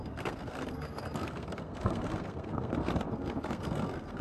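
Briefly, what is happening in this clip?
Ride noise on a Honda motor scooter: the engine running under wind noise, with irregular knocks and rattles as the bike goes over a rough village road.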